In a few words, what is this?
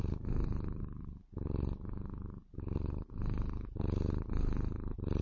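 cat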